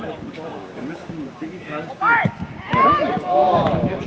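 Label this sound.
shouting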